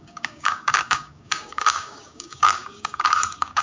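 Plastic 2x2 speed cube being turned by hand, its layers clicking and clacking in a quick, irregular run of about a dozen turns as a move sequence is performed.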